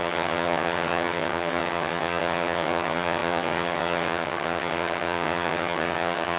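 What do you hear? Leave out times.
Heavy rain falling on banana leaves, a steady, even wash of drops.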